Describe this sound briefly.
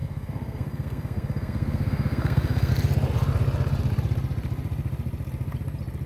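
Engine hum of passing vehicles.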